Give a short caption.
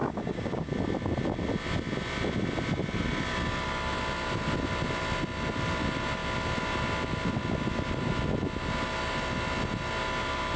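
Outdoor unit of a Coleman (UPG) heat pump running steadily in heat mode, its fan and compressor making a constant hum with a faint steady tone.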